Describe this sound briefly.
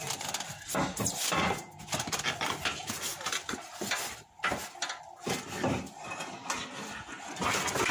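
The rusty steel rear crash bar of a VW Polo being worked loose and pulled out from behind the bumper.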